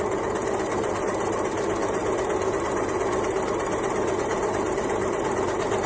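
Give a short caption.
Janome overlocker (serger) running steadily.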